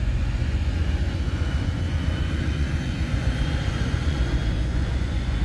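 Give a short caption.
Class 56 diesel-electric locomotive, with its Ruston-Paxman 16-cylinder engine, pulling away under power with a heavy low throb. A high whistle climbs steadily in pitch throughout as the engine works harder.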